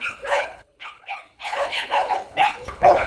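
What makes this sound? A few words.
puppy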